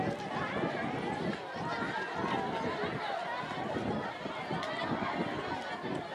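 A crowd of schoolchildren talking and calling out at once, many voices overlapping into a steady babble.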